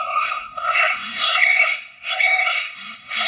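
A goose honking repeatedly: about five loud, drawn-out calls, each rising and falling in pitch.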